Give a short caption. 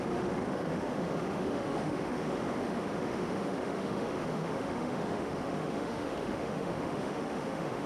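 Ocean surf breaking on a beach, a steady, unbroken wash of waves.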